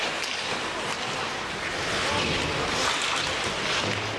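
Ice hockey in play in a small rink: skates scraping the ice and sticks clacking on the puck, a few sharp clicks over a steady noisy hiss.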